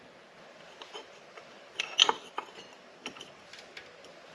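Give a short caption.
Irregular metallic clicks and clinks as a Wiseco piston is handled, lined up and fitted in a Honda Odyssey FL350 engine. The clicks come loudest in a few clusters.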